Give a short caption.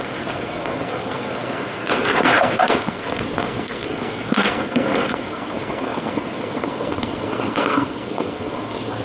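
Kitchen handling sounds: scattered clinks and knocks of pots, dishes and utensils at irregular moments over a faint steady hiss.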